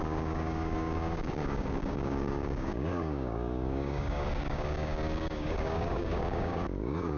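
Sports motorcycle engine running hard while being ridden, its revs dipping and climbing back about three seconds in and again near the end.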